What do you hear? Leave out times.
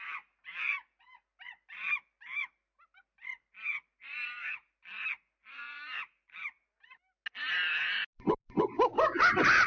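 Primate calls.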